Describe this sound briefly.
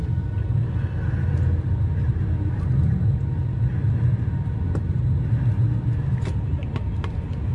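Steady low rumble of road and engine noise inside a vehicle's cabin while it cruises at highway speed.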